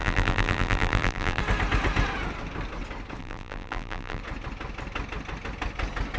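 Vehicle engine labouring up a dirt hill, heard from on board: an even chugging beat of about seven or eight pulses a second. About two seconds in it turns a little quieter and duller, and the beat carries on.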